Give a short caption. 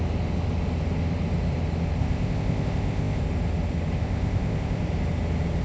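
Single-engine piston aircraft's engine and propeller running steadily in cruise, heard from inside the cockpit as a loud, even drone.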